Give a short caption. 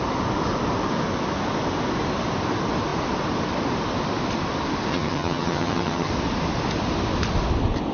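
Steady wash of breaking sea surf with wind rumbling on the microphone.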